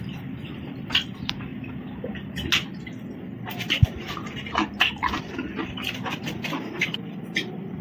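Close-up eating sounds: chewing and wet lip smacks heard as scattered short clicks over a steady low hum, with one sharp tap a little past three and a half seconds in.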